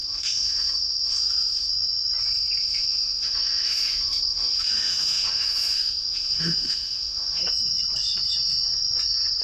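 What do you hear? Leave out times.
A steady, high-pitched insect chorus, like crickets, runs without a break. Faint small clicks and rustles of food being eaten by hand sound over it.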